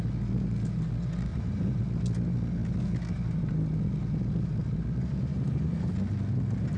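Off-road 4x4's engine running steadily as it drives along a wooded dirt track, heard from inside the cab, its pitch shifting slightly with the throttle.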